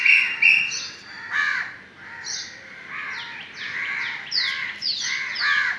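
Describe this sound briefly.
A dense chorus of birds chirping and calling, with many quick repeated chirps and short trills.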